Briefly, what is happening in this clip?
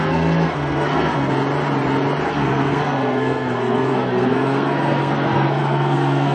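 A loaded log truck's diesel engine running low and steady.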